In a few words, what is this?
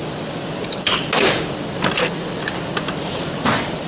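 hammer on steel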